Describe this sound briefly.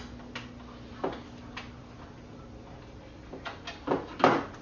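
Hand tools and car parts clicking and knocking as they are handled in a car's engine bay: about nine irregular sharp knocks.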